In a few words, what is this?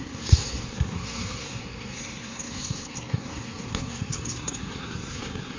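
dog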